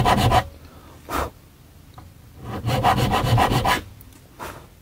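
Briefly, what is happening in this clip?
Round chainsaw file rasping into a soft brass knife liner, starting a rounded notch for decorative file work. The quick strokes come in about three spells with short pauses between.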